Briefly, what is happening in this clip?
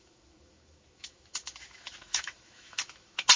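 CO2 air pistol being handled at the grip and cartridge: a few clicks.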